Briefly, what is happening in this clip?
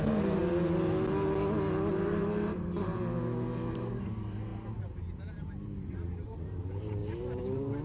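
Autocross race cars racing on a dirt track: engines revving hard, rising and dropping in pitch through gear changes.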